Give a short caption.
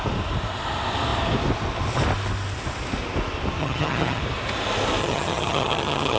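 Wind buffeting an action-camera microphone at speed, over the continuous roar of longboard wheels rolling on asphalt during a fast downhill run.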